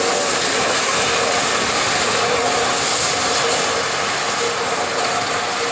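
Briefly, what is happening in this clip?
The SNCF 241P17, a 4-8-2 compound steam locomotive, passing close by with steam hissing.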